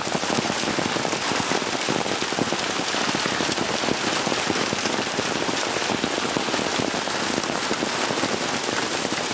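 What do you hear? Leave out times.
Hail and heavy rain pelting down in a dense, steady clatter of countless small hailstone impacts on pavement and parked cars.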